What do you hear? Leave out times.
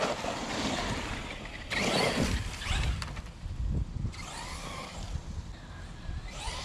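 Large 8S brushless electric RC monster truck being driven hard over loose dirt and wood chips: repeated bursts of motor whine rising and falling as it accelerates and lets off, with wind on the microphone.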